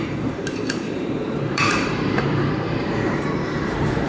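Kitchen knife sawing down through a loaf cake's hard, set icing-sugar glaze, a faint rasping scrape, with a sharp clink of the blade against the china plate about one and a half seconds in.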